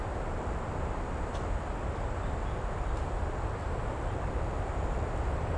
Taitung Forest Park, Taiwan - In the woods
Casuarinaceae, The sound of the wind moving the leaves, Sound of the waves, Zoom H6 M/S